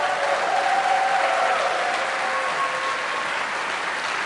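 Audience applauding, a steady clapping that eases off slightly toward the end.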